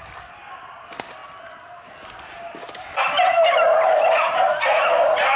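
Pack of beagles baying in chorus on a swamp rabbit, many voices at once. It is faint at first, then comes in loud and close about three seconds in, the dogs running the rabbit by sight.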